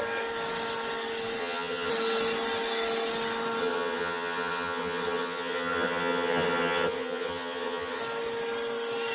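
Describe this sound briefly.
Jointer on a combination woodworking machine running with a steady hum while a wooden slab is pushed across its cutterhead.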